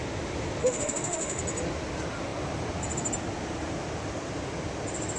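An insect chirping in rapid, high-pitched pulsed trills, in three bursts of a second or less, over a steady background hiss.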